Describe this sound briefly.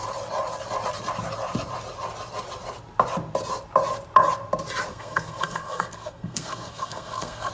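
A wooden spoon stirring and scraping a butter-and-flour roux in a saucepan, with frequent sharp taps of the spoon against the pan. A steady sizzle of the hot butter and flour runs underneath.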